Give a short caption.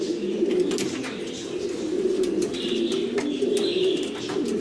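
Buchón Gaditano pouter pigeons cooing, a steady low cooing chorus without a break.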